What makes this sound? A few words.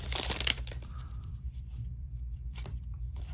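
card pack wrapper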